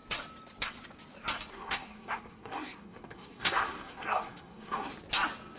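A series of sharp, irregular clacks, about one to two a second, several of them followed by a quick falling swish.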